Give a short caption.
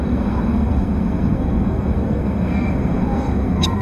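Steady low rumble of wind on the microphone.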